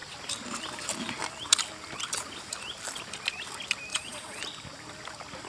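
People eating with their hands: chewing and lip-smacking, with many short sharp clicks and small rising squeaks.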